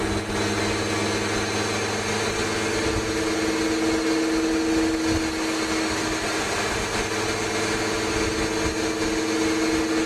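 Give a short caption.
Nissan GT-R R35's twin-turbo 3.8-litre V6 under load on an all-wheel-drive chassis dyno.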